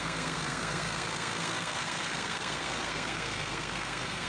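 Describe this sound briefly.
John Deere tractor engine running as the tractor drives closer and passes, growing louder as it nears.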